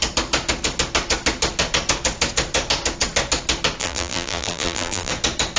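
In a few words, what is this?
tapping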